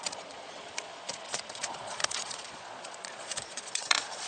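Irregular light clicks and knocks as a framed solar panel is handled and set down onto aluminium roof rails, mixed with footsteps in flip-flops on asphalt shingles; a louder scrape or knock comes near the end.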